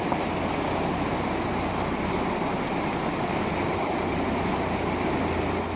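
Muddy floodwater rushing down a concrete channel, a steady, unbroken churning of turbulent water with a deep low rumble.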